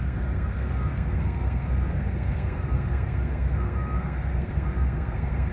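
Diesel freight locomotives idling in the distance, a steady low rumble. Faint short high beeps come and go over it, three or four times.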